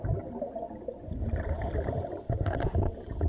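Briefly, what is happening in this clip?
Scuba diver breathing through a regulator, recorded underwater.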